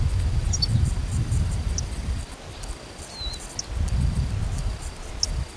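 Wind buffeting the microphone in gusts, easing off in the middle, with small finches giving a few short, high chirping calls.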